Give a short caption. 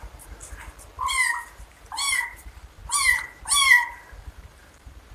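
Young kitten mewing: four short, high mews in quick succession.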